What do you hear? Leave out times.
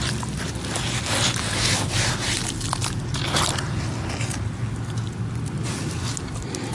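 Thick mud and muddy water squelching and sloshing as a foot and rubber muck boots are worked around in it, in irregular wet squishes with a few sharp clicks.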